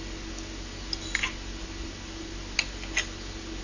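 A few faint clicks of a computer mouse, about a second in and again near three seconds, over a low steady room hum.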